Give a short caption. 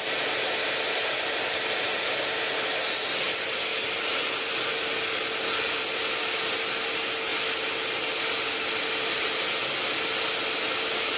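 Power drill running steadily with a 3/8-inch Milwaukee Shockwave bit cutting into a hardened steel wheel-spacer bolt: a continuous grinding hiss of metal being cut, with a constant whine underneath.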